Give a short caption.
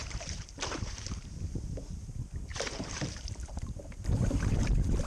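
A hooked Spanish mackerel splashing at the surface beside a kayak in a few short bursts, over a steady low rumble of wind on the microphone.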